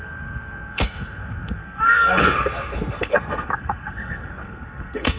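Two paintball marker shots, each a single sharp pop, about four seconds apart, with a shout between them.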